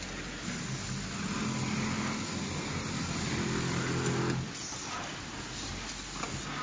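Automatic pocket-setting sewing machine running a cycle: its motor hum climbs in pitch for about four seconds, then stops suddenly about four and a half seconds in, followed by a hiss of air.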